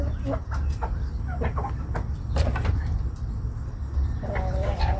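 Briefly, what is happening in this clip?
Broody Old English Game bantam hens clucking softly in short, low calls while pecking feed, with sharp clicks of their beaks striking the plastic bowl and grain.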